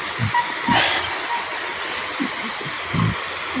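Shallow river running over a bed of stones: a steady rush of water. A few soft low thumps come through it.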